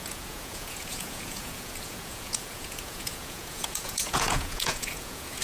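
Small screws driven by hand into plastic RC car suspension parts: scattered light clicks and ticks of the screwdriver and parts, with a few louder clicks about three and a half to four and a half seconds in and again near the end.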